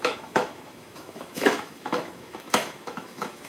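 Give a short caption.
Light clicks and taps of small plastic miniature toy items being handled against a plastic display tray and countertop.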